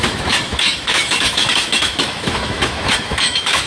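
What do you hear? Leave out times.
Freight train of tank cars rolling past close by: a constant run of sharp clicks as the wheels pass over the rail joints and crossing, over a steady rolling rumble.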